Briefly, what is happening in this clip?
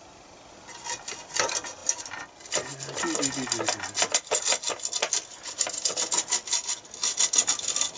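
Pastry brush being scrubbed back and forth over the ridged non-stick plates of a sandwich toaster, spreading oil to season them.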